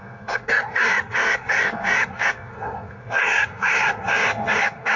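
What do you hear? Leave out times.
Duck call blown in runs of quacks: two loud runs of about six or seven quacks each.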